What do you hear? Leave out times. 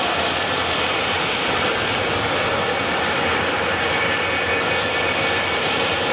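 F-4 Phantom II's twin J79 turbojet engines running on the ground.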